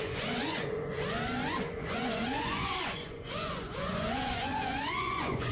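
Brushless motors of a 4S 5-inch FPV quadcopter whining, their pitch sweeping up and down again and again as the throttle is worked through the flight, with air rushing past the onboard camera's microphone.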